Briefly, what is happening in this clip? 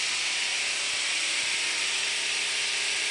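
Automatic curbstone chamfering and grinding machine running, its motor-driven grinding heads working the edge of a granite curb: a loud, steady grinding noise.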